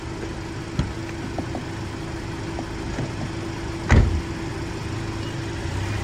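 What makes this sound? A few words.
car door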